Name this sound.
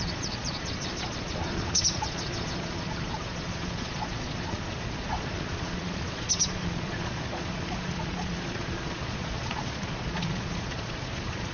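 pied wagtail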